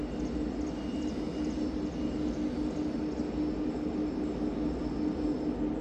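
Distant train running in the ghat: a steady drone with a constant low hum that does not change.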